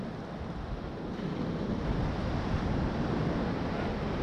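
Surf breaking and washing up the shore, with wind buffeting the microphone.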